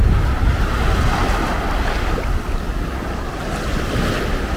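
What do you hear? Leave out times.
Small sea waves breaking and washing up the beach, with wind rumbling on the microphone.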